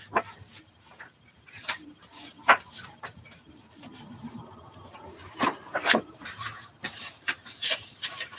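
Pages of a vintage cookbook being handled and turned: scattered soft paper rustles and light ticks, sparse at first and busier and louder in the second half.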